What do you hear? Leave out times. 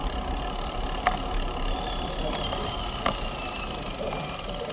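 Road bicycles being ridden, heard from a bike-mounted camera: steady wind and road noise with a few sharp clicks and knocks.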